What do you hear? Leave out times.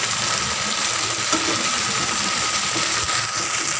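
Chopped okra, tomato and capsicum sizzling steadily in hot mustard oil in a frying pan while being stirred with a spoon, with a few light clicks of the spoon against the pan.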